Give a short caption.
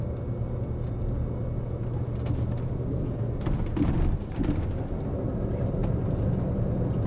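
Tour coach running along the road, heard from inside the cabin: a steady low engine and road drone.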